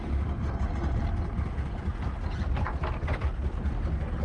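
A hooked dorado (mahi-mahi) thrashes at the water's surface beside a small boat's hull, giving a couple of short splashes about three seconds in over a steady low rumble.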